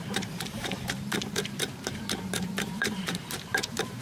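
Wooden pestle pounding red chilies and garlic into a wet paste in a stone mortar: an even run of soft knocks at about four strokes a second.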